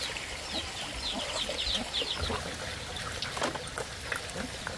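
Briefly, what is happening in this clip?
A rooster crowing.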